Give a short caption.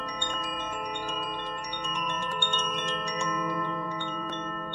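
Koshi chimes being swirled: a dense shower of small, bright metallic strikes over a bed of overlapping ringing tones.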